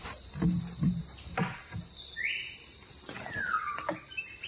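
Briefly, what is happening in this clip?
A steady, high-pitched drone of forest insects throughout, with scattered knocks and a couple of short creaks as a heavy sawn ironwood slab is levered off the log with a wooden pole and shoved by foot.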